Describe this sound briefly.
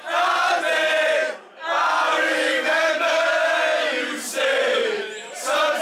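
A group of men loudly singing a chant together in unison, line after line, with brief pauses between the lines.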